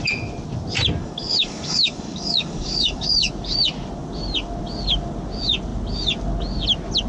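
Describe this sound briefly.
Two-week-old Rhode Island Red chicks peeping.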